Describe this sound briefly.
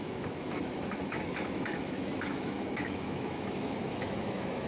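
Excavator's diesel engine running steadily while its bucket pushes and scrapes soil back into a hole.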